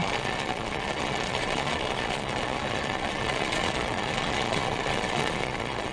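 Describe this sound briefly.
Steady rain falling on the RV's roof, heard from inside.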